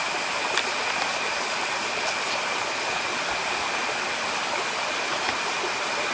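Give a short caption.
Steady forest ambience: an even hiss with a high, steady whine on top.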